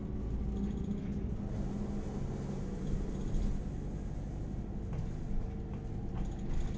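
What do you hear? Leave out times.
Inside an Anadolu Isuzu Citibus city bus on the move: the engine runs steadily, its note shifting as the bus drives on, under road rumble and cabin rattles.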